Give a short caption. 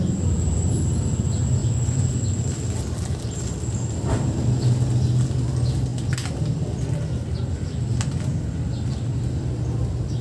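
Hands tying plastic mushroom fruiting bags shut with rubber bands: plastic rustling with a few sharp snaps now and then, over a steady low hum.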